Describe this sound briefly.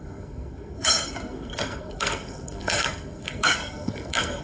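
Wooden chopsticks and a metal spoon tossing sauced instant noodles on a ceramic plate.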